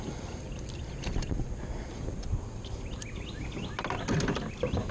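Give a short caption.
Handling knocks and clatter against a plastic kayak as a landed bass is held up: a few sharp knocks scattered through.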